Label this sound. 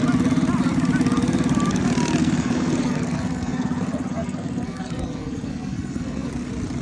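mini bike engine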